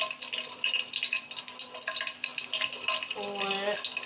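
Cooking oil sizzling and crackling in a pot around whole spices (a cinnamon stick, then star anise dropped in), with many small irregular pops. A voice is heard briefly near the end.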